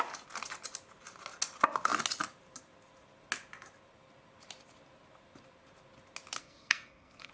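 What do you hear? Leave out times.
Thin clear plastic dish crackling and clicking as a set slime 'pizza dough' disc is pried and peeled out of it by hand.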